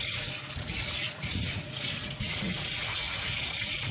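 Kitchen tap running water into a stainless steel sink, the stream splashing across the basin as it is rinsed. The flow cuts off sharply at the end.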